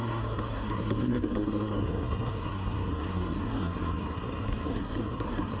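Dirt bike engine running along a trail, its note rising and falling as the throttle changes.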